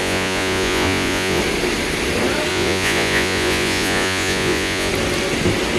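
Steady hiss and bubbling of stovetop cooking: a large pot of eggs at a boil and a pan of cabbage cooking in a little water. A few light clicks come a little after two and a half seconds in.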